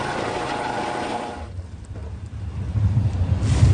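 Eurocopter EC155 helicopter running: a high turbine whine over rotor noise, which breaks off abruptly about one and a half seconds in. A low rumble then builds towards the end.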